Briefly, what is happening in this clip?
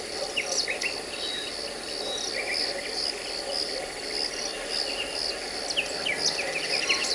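Evening outdoor ambience.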